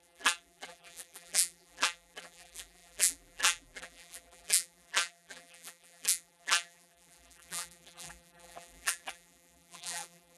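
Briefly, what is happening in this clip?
Setra pump-up air rifle being pumped up.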